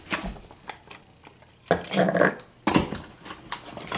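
Plastic speed-stacking cups knocking and clattering against each other and the wooden shelf as a stacked set is tugged at and handled: a string of sharp plastic clicks and knocks.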